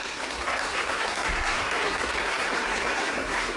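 Audience applauding: many people clapping at once, a steady dense clatter of hand claps.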